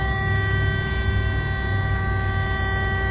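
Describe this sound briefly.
Marvel E2125-PC60 vertical band saw running in its automatic cycle, its drive motor and hydraulic pump giving a steady hum made of several held tones over a low rumble.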